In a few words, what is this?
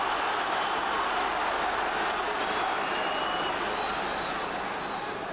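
crowd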